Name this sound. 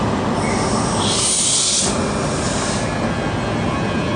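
train air brake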